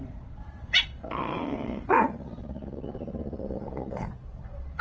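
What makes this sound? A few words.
cat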